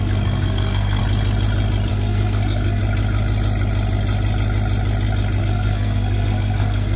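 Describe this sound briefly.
Modified Jeep Grand Cherokee Trackhawk's supercharged 6.2-litre Hemi V8 idling steadily, loud.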